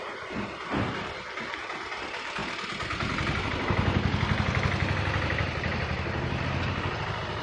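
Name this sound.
road traffic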